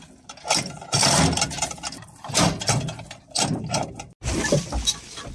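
A hand-operated chain hoist being hauled to tension a chain over a truckload of bamboo: the steel chain rattles and clanks with the hoist's mechanism in a series of pulls, roughly one every second or so.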